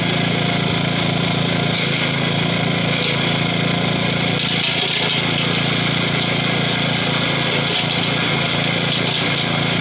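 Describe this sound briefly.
Gravely 5640 walk-behind tractor's 12 hp Kohler engine running steadily under load while its stump-grinder attachment cuts into a tree stump, the cutter grinding through wood.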